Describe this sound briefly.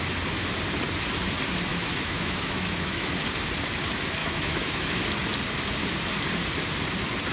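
Steady rain falling during a thunderstorm, an even hiss of rain on surfaces.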